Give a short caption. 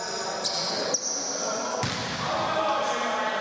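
Basketball bouncing on a hardwood gym floor during a game, with players' indistinct shouts and running steps echoing through a large hall.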